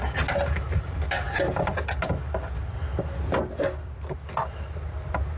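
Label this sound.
hand tool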